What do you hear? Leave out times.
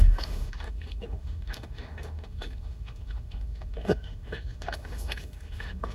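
A person chewing a mouthful of honey chicken close to the microphone, with many small mouth clicks.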